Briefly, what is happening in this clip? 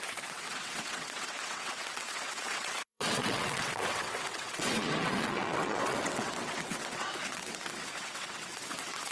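5-inch canister firework shells fired one after another.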